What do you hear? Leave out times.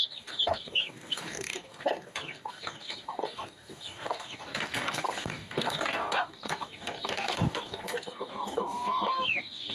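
Chickens calling.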